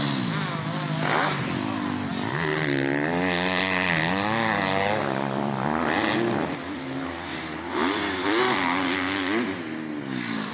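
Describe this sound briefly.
KTM motocross bike's engine revving up and down as it is ridden around the track, its pitch rising and falling over and over with the throttle and gear changes.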